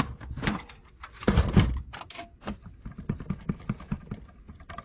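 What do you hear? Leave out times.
Irregular clicks, knocks and metallic clinks of hand tools and parts as a CRT television is taken apart by hand: wires pulled and cut, pliers set down on a plastic tray, sheet-metal chassis panels handled.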